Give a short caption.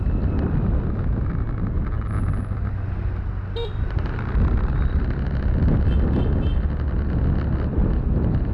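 Car interior road noise while driving.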